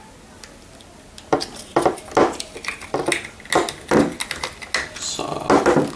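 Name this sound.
plastic housing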